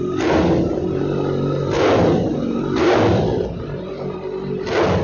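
Kawasaki ZX-14R's inline-four with a Brock's full exhaust system idling and being revved in four short blips, each surging and then dropping back to idle.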